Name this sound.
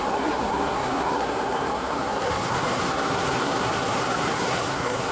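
tractor engine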